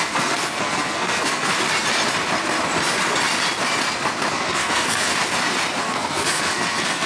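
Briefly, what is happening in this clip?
Covered hopper cars of a long freight train rolling past, their steel wheels clicking and clattering steadily on the rails.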